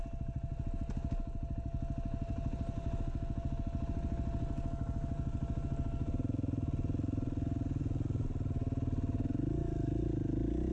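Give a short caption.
KTM EXC-F four-stroke single-cylinder dirt bike engine under throttle on a trail ride.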